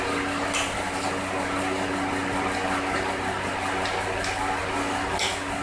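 Crispy fried chicken crackling as it is pulled apart by hand: a few short, sharp crunches, the loudest about five seconds in, over a steady background hum.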